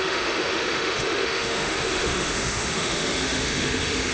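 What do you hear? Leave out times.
Harbor Freight Hercules chop saw cutting through 2.5-inch metal pipe, its blade running steadily under load in the cut.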